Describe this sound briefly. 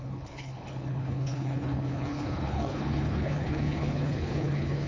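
A DD200 diesel-electric locomotive pulling a train away under power.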